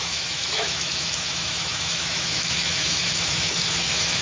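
Onions, peppers and tomatoes sizzling steadily on a hot stovetop griddle, a soft, even hiss.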